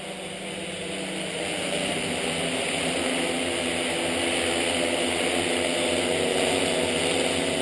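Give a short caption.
Tarot T960 hexacopter's six electric motors and propellers buzzing steadily in flight, with small shifts in pitch.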